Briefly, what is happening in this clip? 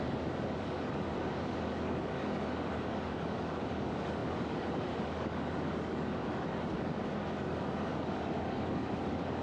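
Honda Super Cub's small single-cylinder four-stroke engine running at a steady cruise, mixed with the rush of wind and tyre noise on the bike-mounted microphone. There is no shifting or revving, only an even drone.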